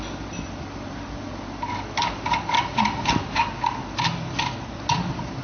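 Plastic phone holder of a ring light being twisted onto its threaded mount, giving a run of small sharp clicks, about three a second, that start about two seconds in and stop near the end.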